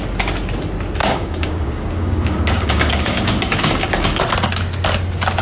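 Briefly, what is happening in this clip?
Typing on a Corsair K55 RGB membrane keyboard.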